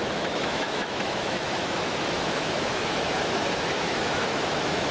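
Whitewater rapids rushing over rocks, a loud steady noise.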